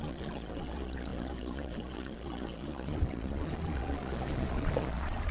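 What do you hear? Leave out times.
Fishing kayak under way: water rushing along the hull over a steady low hum from its drive.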